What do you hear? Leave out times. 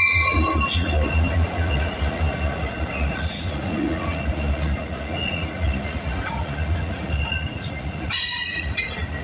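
Canadian National freight train passing a grade crossing. The steady, rapidly pulsing ring of the crossing signal bell plays as the diesel locomotives rumble by, their wheels clicking over rail joints.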